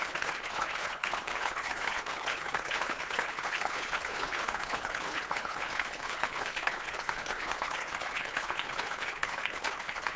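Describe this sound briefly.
Audience applauding, a steady mass of clapping.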